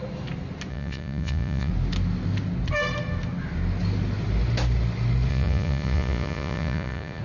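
Light metallic clicks and a sharp knock as a piston is worked down into a cylinder bore of a Fiat 1.3 Multijet engine block through a piston ring compressor, over a low rumble like passing traffic. A short toot sounds about two and a half seconds in.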